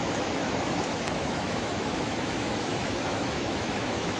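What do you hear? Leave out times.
A steady, even rushing noise with a few faint clicks.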